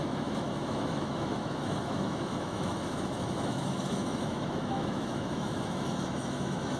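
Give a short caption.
City transit bus driving, heard from inside the passenger cabin: steady engine hum and road noise.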